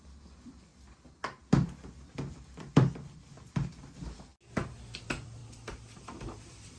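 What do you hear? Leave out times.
Hand work at a steel kitchen worktable while samsa are filled: irregular knocks and clatters of bowls and dough on the metal.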